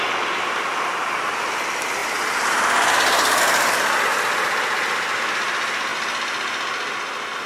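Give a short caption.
Road traffic driving past.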